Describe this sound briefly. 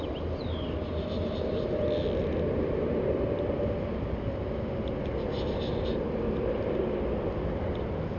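Steady low rumbling noise of wind buffeting the camera's microphone.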